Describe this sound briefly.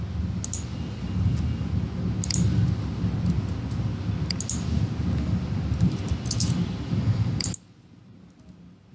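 A few short groups of computer keyboard clicks, two or three at a time, over a low steady hum.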